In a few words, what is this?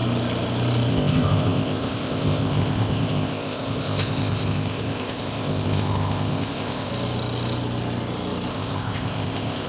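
machinery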